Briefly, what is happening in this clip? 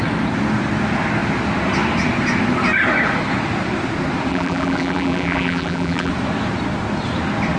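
Steady low outdoor background noise.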